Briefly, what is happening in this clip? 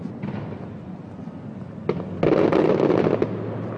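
Aerial fireworks going off: a string of sharp, separate bangs and pops.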